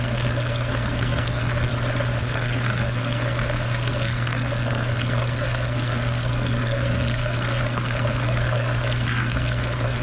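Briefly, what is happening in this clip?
Steady, faint rush of moving water heard underwater in a koi pond, with a constant low hum beneath it.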